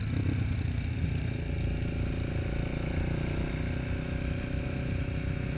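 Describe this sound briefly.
Motorcycle engine heard from the bike the camera rides on, running steadily under way with wind noise.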